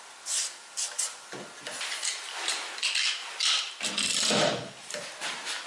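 Metal screw clamps being slid on and tightened against a wooden cabinet edge: a string of short clicks and knocks, with a louder scrape of about half a second a little past the middle.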